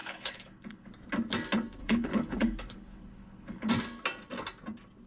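Irregular metallic clinks and knocks as a steel lift bracket, spacer and bolt are handled and lined up by hand on a Kawasaki Mule Pro FXT's front shock mount, with a sharper knock about three and a half seconds in.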